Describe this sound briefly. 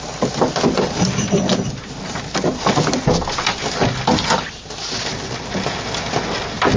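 Irregular knocks, clunks and footsteps on a thin aluminium boat hull as a Suzuki 9.9 outboard motor is lifted off and carried along the boat.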